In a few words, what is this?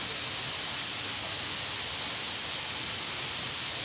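insects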